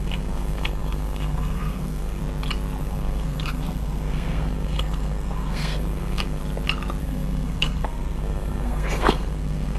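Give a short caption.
Close-miked chewing and mouth smacks as a man eats rice and banana-blossom curry by hand, in short irregular clicks over a steady low hum.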